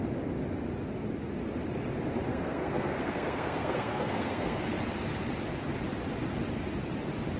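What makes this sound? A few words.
ocean waves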